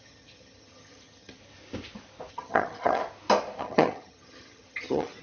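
Metal kitchen utensils and a baking tray clattering, a run of sharp clanks with short ringing, starting about one and a half seconds in, with a last pair of clanks near the end.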